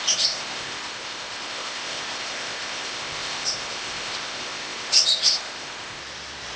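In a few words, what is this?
lovebird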